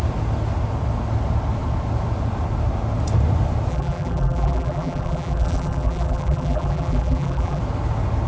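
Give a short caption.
Steady low road and tyre rumble of a car cruising at highway speed, heard from inside the cabin.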